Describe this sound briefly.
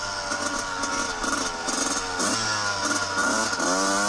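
Suzuki RM125 single-cylinder two-stroke dirt bike engine revving up and down over and over as the throttle is worked, its pitch rising and falling.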